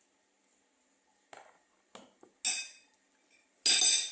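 Metal fork scraping and clinking against a plate in a few short strokes, the loudest and longest about four seconds in.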